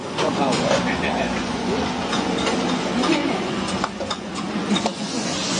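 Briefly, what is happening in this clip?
Yellow wheat noodles sizzling in a wok over a high gas flame, with a metal utensil scraping and knocking against the wok many times as the noodles are tossed in a fast stir-fry.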